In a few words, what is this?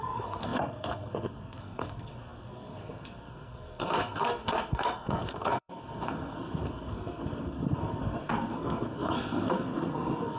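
spoon scraping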